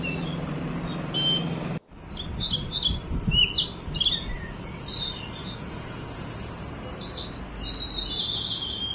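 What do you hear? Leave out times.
Several birds chirping and singing, short repeated notes and quick falling whistles over a steady outdoor background hum.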